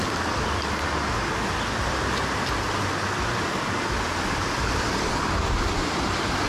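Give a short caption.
Steady rushing of a shallow brook running over stones, with an uneven low rumble of wind on the microphone.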